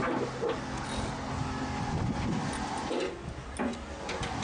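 A steady mechanical hum from a neighbour's tool that stops a little over one and a half seconds in, with scattered sharp metallic clicks and knocks from a tap being turned by hand to clean paint out of bolt threads.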